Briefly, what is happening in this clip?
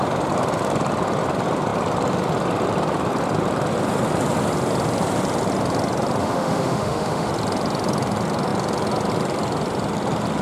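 Steady drone of several wooden fishing boats' inboard engines running at speed.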